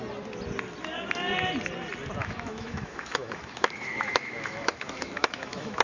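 Shouting voices on a rugby field during open play, with sharp knocks and a steady high tone about a second long near the middle.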